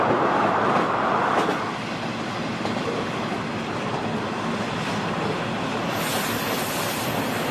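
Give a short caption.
KiHa 40 diesel railcar's original DMF15HSA engine and running gear, heard from on board: a loud engine drone with wheels clicking over rail joints.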